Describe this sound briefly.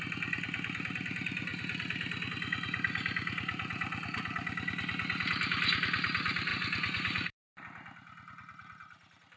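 Kubota RD65 single-cylinder diesel engine of a Quick G600 two-wheel hand tractor running with a fast, even beat while it pulls a moldboard plough through wet paddy soil.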